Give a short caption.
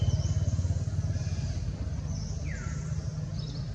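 Motor vehicles passing on a nearby road.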